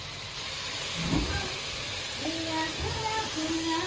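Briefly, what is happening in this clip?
Steady hiss of leafy greens cooking in a pot over a gas burner, with two knocks.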